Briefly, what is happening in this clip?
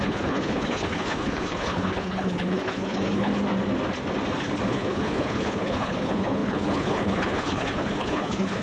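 Rally car engine heard from inside the cabin, revving up and dropping back repeatedly as it is driven hard through the gears, over a constant rush of gravel road noise.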